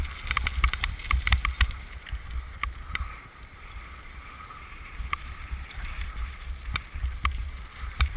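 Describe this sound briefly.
Mountain bike, a 2007 Trek Top Fuel, riding fast down a gravel forest trail, heard through a GoPro in its housing. The tyres rumble steadily over the stony surface, with frequent knocks and rattles from the bike and camera mount and some wind on the microphone.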